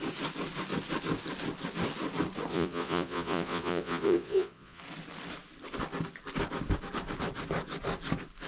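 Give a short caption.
Kitchen knife sawing through cloth in quick repeated rasping strokes.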